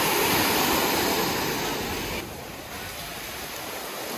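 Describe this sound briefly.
Ocean surf breaking and washing onto a sandy beach, a steady rushing noise.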